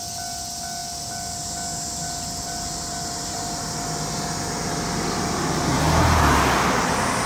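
A vehicle passing close by out of view, its noise swelling to a peak about six and a half seconds in and then fading, over a steady thin high tone.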